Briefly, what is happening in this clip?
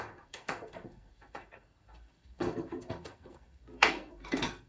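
Intermittent knocks, clicks and rattles of hard plastic and metal as the plastic pegs holding a washing machine's shock absorbers are worked loose from the tub mounts.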